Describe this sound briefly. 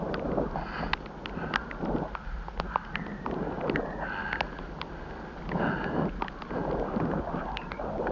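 Bicycle riding along a path covered in wet fallen leaves: steady wind noise on the microphone and tyre rumble over the leaves, with frequent small clicks and knocks from bumps.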